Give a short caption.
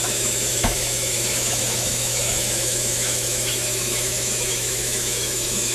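Kitchen tap running into a stainless steel sink while glassware is scrubbed and rinsed by hand.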